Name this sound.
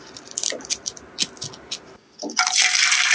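deep frying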